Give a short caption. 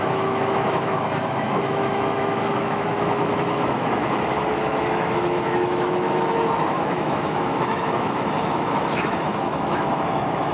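Articulated city bus heard from inside while under way: steady engine and road noise.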